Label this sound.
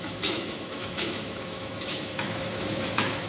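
hand plane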